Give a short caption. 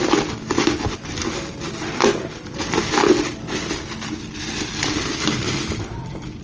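Black bubble wrap and a cardboard parcel being cut open with scissors and pulled apart by hand: irregular crinkling and rustling with occasional snips and tears.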